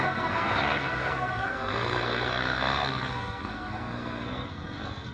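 Quad bike engines revving up and down as the ATVs drift in circles on loose gravel, the pitch rising and falling continually. There is a brief louder burst of throttle near the end.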